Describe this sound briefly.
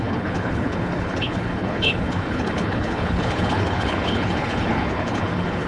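Engine and road noise inside a moving van's cabin: a steady low engine hum under constant road rumble.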